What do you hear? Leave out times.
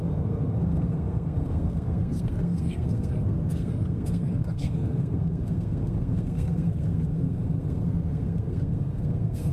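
Steady, loud low rumble of wind and road noise inside a moving car's cabin, driving through a dust-laden outflow wind.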